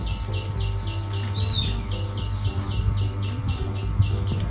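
A high chirp repeated evenly and rapidly, about four to five times a second, from a bird or insect in the surroundings, with one short rising-and-falling chirp about one and a half seconds in, over a steady low hum.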